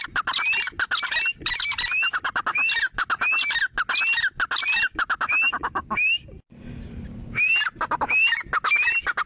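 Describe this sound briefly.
Grey francolin (teetar) calling.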